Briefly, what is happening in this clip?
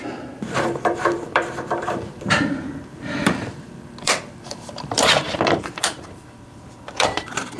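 An elderly man coughing in repeated fits.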